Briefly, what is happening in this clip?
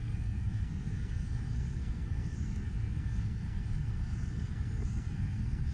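Wind buffeting a GoPro's microphone as the camera moves outdoors: a steady, uneven low rumble.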